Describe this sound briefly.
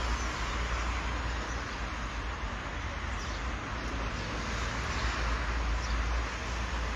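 City street traffic noise.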